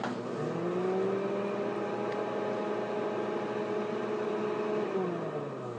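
A blender motor clicks on, spins up in pitch, runs steadily for several seconds, then winds down near the end. It sounds muffled, as if heard through a wall.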